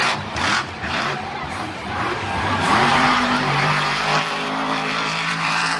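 A monster truck's engine revving hard several times, then held at high revs for about three seconds from roughly halfway through, as the truck spins donuts in the dirt.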